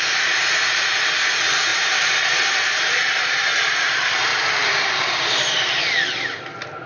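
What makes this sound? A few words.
angle grinder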